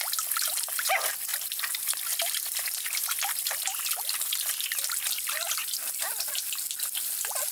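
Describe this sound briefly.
Water trickling and dripping steadily.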